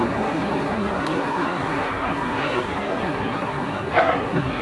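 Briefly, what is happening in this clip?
Distant diesel locomotives of a CSX freight train, an AC44CW and an SD70MAC, running as the train pulls through town.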